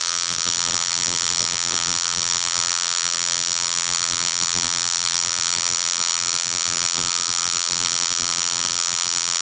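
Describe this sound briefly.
Handheld electric circular saw cutting a quartz slab: a loud, steady high whine.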